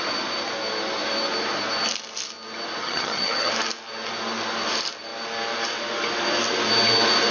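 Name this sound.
machine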